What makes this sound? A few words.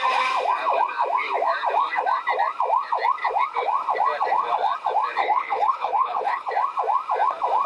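fire truck siren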